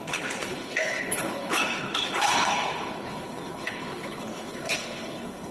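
Metal clunks and clinks as a Skoda Fabia's manual gearbox is worked off the back of the engine during a clutch replacement: a handful of separate knocks, some with a short ringing tone, the loudest about two and a half seconds in.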